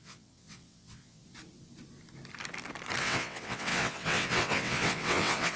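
Clear plastic bag crinkled and crumpled between the hands close to the microphone. A few faint clicks come first, and the crinkling starts about two and a half seconds in, growing louder toward the end.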